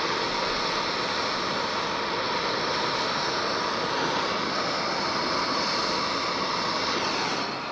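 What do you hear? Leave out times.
Propane torch flame hissing steadily as it heats an aluminium tube joint for brazing with low-temperature aluminium rods.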